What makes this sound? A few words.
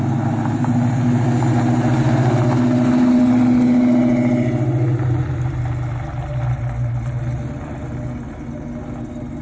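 car engine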